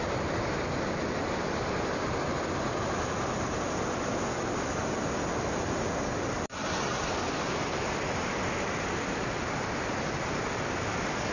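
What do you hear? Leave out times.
Steady rush of river water.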